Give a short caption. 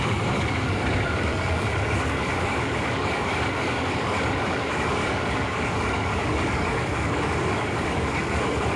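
Express passenger train (Green Line Express) passing through at high speed: a loud, steady rush and rattle of coach wheels on the rails.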